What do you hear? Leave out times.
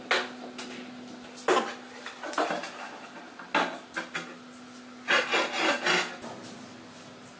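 Handheld angle grinder cutting through a granite countertop.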